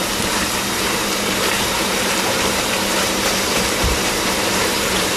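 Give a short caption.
Chicken and vegetable filling frying in a nonstick wok with a steady, gentle sizzle as it is stirred, over a faint steady hum.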